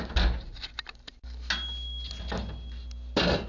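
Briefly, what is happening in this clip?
A metal baking tray scraping and clattering against an oven rack, and an oven door clunking.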